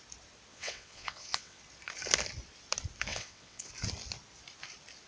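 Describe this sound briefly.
Footsteps crunching over dry twigs and pine-needle litter.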